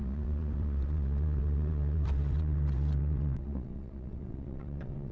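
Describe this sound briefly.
Mazda Scrum kei van's small 660 cc three-cylinder engine droning steadily from inside the cab while driving, over road noise.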